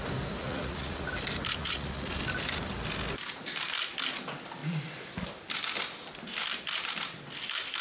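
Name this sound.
wind noise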